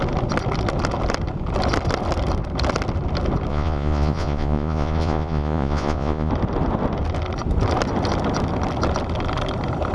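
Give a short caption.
Downhill mountain bike descending a loose dirt and rock trail: tyres crunching over gravel and the bike's chain and suspension rattling and knocking, under heavy wind rumble on the camera's microphone from the bike's speed.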